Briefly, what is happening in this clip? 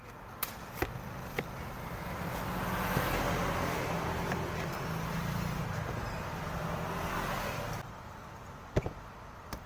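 A large knife chopping the husk of a young green coconut on a wooden board.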